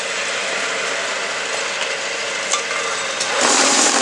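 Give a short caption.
QTJ4-26A semi-automatic concrete block making machine running through a forming cycle.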